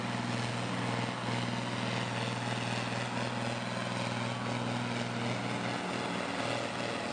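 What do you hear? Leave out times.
Farm tractor engine running at full throttle under heavy load while pulling a weighted sled, a steady, loud drone.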